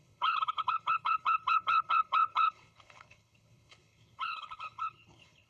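Recorded zebra dove (perkutut) call played as a lure through a small handheld speaker: a fast run of about eleven clipped notes, then a shorter run of four or five about two seconds later.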